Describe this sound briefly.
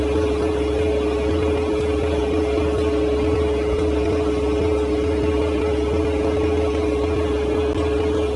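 Steady electrical hum with a constant mid-pitched tone and a low drone beneath, unchanging in level.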